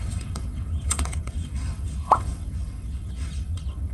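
Soft rustling of small plastic sticker packs and paper being handled, with a single short, loud pop that rises in pitch a little over two seconds in.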